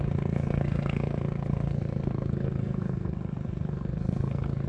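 Outrigger fishing boat's engine running at a steady speed, an even drone that does not change.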